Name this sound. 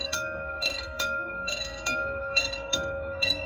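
crossing bell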